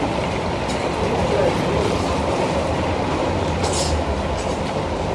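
Steady low rumble with a metal ladle scraping and clinking in a large metal cooking pot of meat and potatoes; one sharper clink about four seconds in.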